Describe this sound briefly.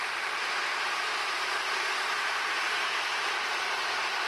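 Airliner jet engines running at high power near a runway threshold: a steady rush with faint whining tones.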